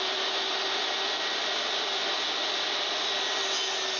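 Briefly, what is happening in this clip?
Portable jobsite table saw starting up and running loudly and steadily, cutting 2x3 lumber to length. Before it starts there are only light clicks and taps of measuring and pencil-marking the boards.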